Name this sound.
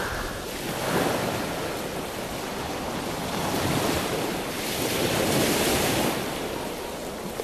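wind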